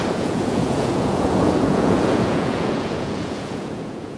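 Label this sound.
sea waves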